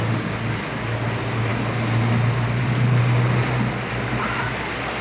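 Steady rushing noise of water with a low, even motorboat engine drone underneath, the drone easing about four seconds in.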